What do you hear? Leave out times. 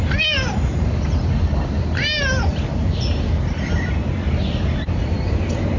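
A cat meowing.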